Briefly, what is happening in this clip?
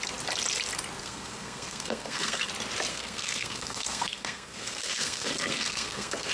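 A spoon scooping cooked vegetables out of broth in a Crock-Pot slow cooker into a plastic bowl. Broth sloshes and drips off the spoon, with a few sharp clicks of the spoon against the bowl.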